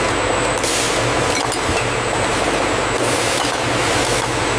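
Glass bottles clinking against each other on a bottling-line conveyor, several sharp clinks at uneven intervals over a steady machinery hum.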